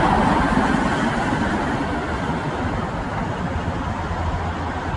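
Steady outdoor background noise: a continuous rushing rumble with no distinct events, slowly getting quieter.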